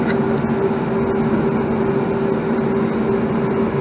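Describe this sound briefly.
Steady hum of a small motor running continuously: two constant tones over an even hiss, without change.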